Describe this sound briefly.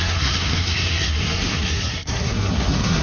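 Diesel freight train running by with a steady, loud low engine rumble.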